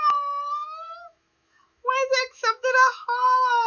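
A woman's high-pitched voice making wordless sounds: one held note lasting about a second, with a click just after it begins, then after a short pause a quick run of high voice sounds.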